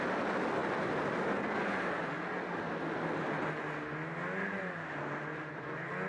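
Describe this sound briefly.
Ski-Doo snowmobile's two-stroke 800 H.O. engine under way, its pitch rising and falling with the throttle.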